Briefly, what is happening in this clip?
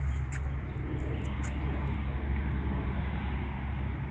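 Steady low outdoor rumble, like distant traffic and wind on the microphone, with a few faint ticks.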